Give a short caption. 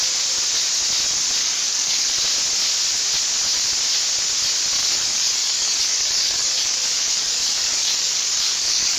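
BOPP adhesive tape slitting machine running at speed: a loud, steady hiss of the wide tape unwinding and the slit strips rewinding onto rows of small rolls.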